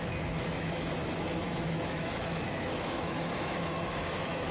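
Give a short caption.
Empty autorack freight cars rolling past: a steady rumble of steel wheels on rail.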